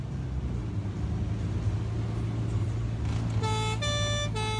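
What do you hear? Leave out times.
Citroën 2CV's air-cooled flat-twin engine running steadily under way through a stainless steel exhaust, heard from inside the car with the roof rolled back.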